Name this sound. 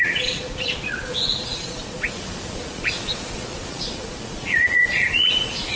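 bird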